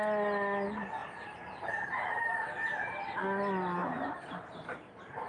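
Rooster crowing: one long crow at the start, and another shorter crow about three seconds in.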